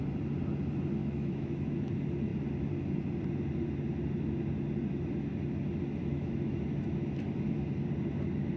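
Airliner cabin noise while taxiing: a steady low drone from the engines, heard from inside the cabin, with one constant low hum running under it.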